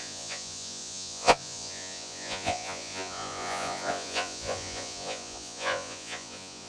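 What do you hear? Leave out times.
Irregular crunches, clicks and knocks of footsteps on dry leaf litter and of the camera being handled.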